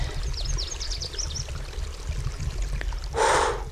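Water trickling from a small mountain stream, with a quick run of high, falling chirps from a bird in the first couple of seconds. Near the end comes a short, breathy exhale of relief, "whew".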